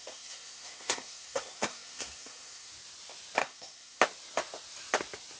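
Knife blade ticking and scraping against the metal wall of a round cake pan as it is run around the edge to loosen a baked pie: about a dozen faint, sharp clicks at irregular intervals.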